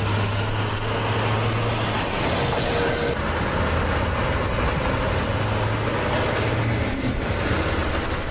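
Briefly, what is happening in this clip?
Truck sound laid over toy footage: a diesel truck engine running steadily, with short pairs of beeps a few times.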